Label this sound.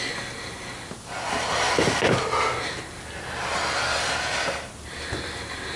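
breathing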